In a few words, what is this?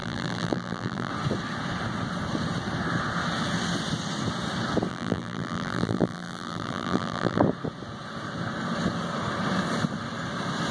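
lawn mower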